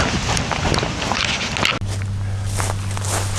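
Footsteps swishing through grass for about two seconds, ending in a sharp knock. Then the sound changes abruptly to a quieter background with a steady low hum.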